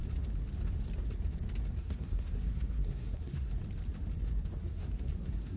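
Large fire burning, a steady deep rumble of flames with frequent small sharp crackles.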